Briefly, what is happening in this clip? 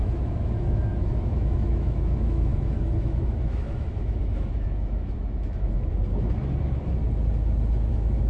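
Scania CN94UB Omnicity single-decker bus on the move, heard from inside the passenger saloon: a steady diesel drone and road rumble.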